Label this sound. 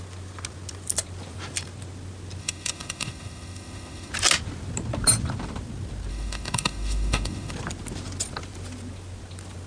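hand tools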